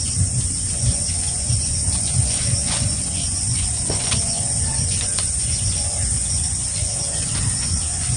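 Steady high-pitched insect chorus over a low rumble, with scattered light clicks and rustles of thin bamboo strips being threaded and bent while weaving a basket.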